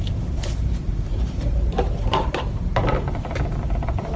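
Soft rustles and a few light knocks of supplies being handled on an overbed table: a towel laid out and a small plastic wash basin picked up. The loudest knock comes about three seconds in, over a low room hum.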